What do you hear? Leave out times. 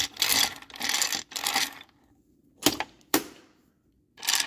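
Gears of an opened 1967 Gravely 430 transmission clicking and clattering as the drive is turned over by hand.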